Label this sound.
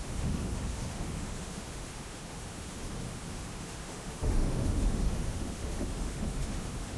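thunderstorm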